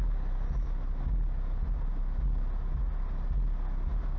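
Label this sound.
car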